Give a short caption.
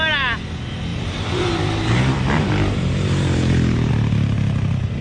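Small street motorcycle engine running and revving as it is ridden off, its pitch rising and falling with the throttle. People laugh and talk around it.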